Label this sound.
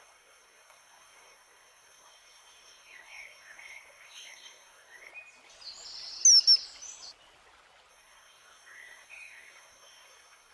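songbird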